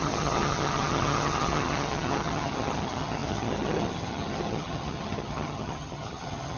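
Honda CBR125 motorcycle's small single-cylinder engine running at road speed, heard from the rider's seat with heavy wind rush on the microphone; the engine note dips briefly about halfway through and the sound eases a little before picking up again.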